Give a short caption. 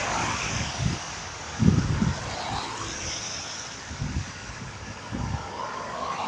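Cars passing one after another on a rain-wet road, each pass a swell and fade of tyre hiss, about five in all.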